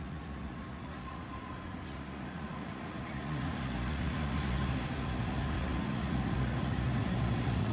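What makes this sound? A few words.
freight train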